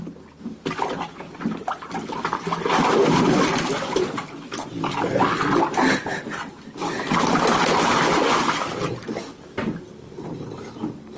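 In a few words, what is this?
dog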